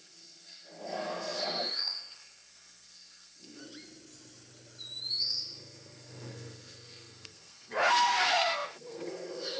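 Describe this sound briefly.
An elephant calling.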